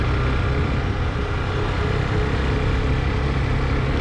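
Yamaha motorcycle engine running steadily under way, with wind rush over the microphone.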